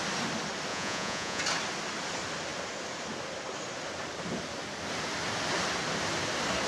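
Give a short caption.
Hurricane Irma's wind and driving rain making a dense, steady rushing noise.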